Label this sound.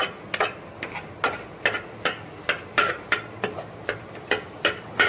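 spatula in pan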